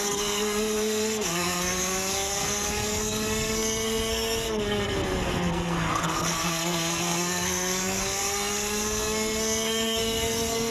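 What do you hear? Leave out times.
Rotax DD2 kart's 125 cc two-stroke engine, heard onboard at racing speed, its revs climbing on the straights and dropping off into the corners several times over.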